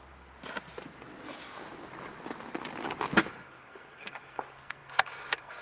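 Scattered light clicks and knocks over a faint hiss, the sharpest a single click a little past halfway; handling and movement noise as the camera is carried through the car's cabin.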